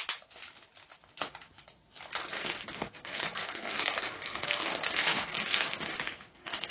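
Clear plastic wrapping crinkling as it is peeled off a pack of Play-Doh tubs, in quick, irregular crackles that are thickest and loudest from about two and a half seconds in until about six and a half seconds in.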